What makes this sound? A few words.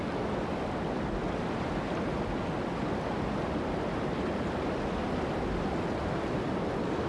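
river rapids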